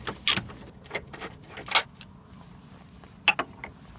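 Irregular metallic clicks and clinks of a socket wrench working loose the 16 mm bolts of an engine mount, a sharp click every half second to second, with a gap of about a second and a half in the middle.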